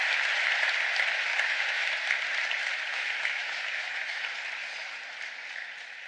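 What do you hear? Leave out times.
Audience applauding.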